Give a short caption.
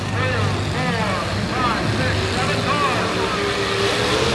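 Demolition derby cars' engines running and revving in the arena, heard under a grandstand crowd shouting and talking.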